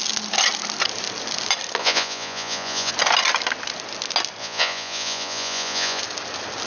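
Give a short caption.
Hotteok frying on an oiled flat griddle, a steady sizzle with repeated sharp metallic clinks as stainless-steel presses and dome lids are set down on the hot plate.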